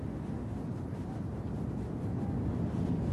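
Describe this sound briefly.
An Iowa-class battleship's 16-inch main guns firing a salvo.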